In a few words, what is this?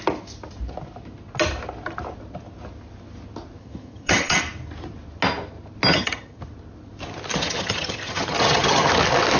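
chip bag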